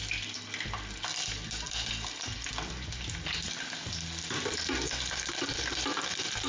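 Crushed garlic cloves sizzling and crackling in hot olive oil in a stainless-steel saucepan, the crackling getting busier in the second half. Tongs stir the garlic around the pan near the end.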